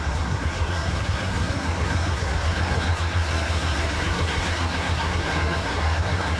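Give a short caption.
Norfolk Southern diesel-electric freight locomotives approaching and passing with a steady low engine drone, growing louder.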